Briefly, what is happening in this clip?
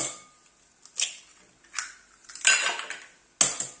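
Eggs being cracked one after another on the rim of a glass mixing bowl.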